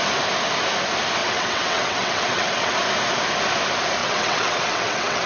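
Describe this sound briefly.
Large ocean waves breaking in heavy surf, a steady, continuous roar of rushing water.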